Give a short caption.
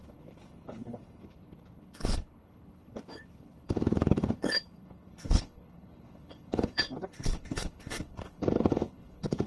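MIG welder laying short tack welds on a steel wheel-arch repair panel.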